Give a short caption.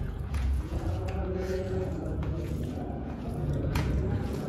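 Eating by hand: fingers squishing and mixing rice and curry on a stainless steel tray, with many small scattered clicks and chewing.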